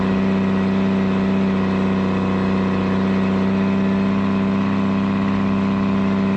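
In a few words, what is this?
truck engine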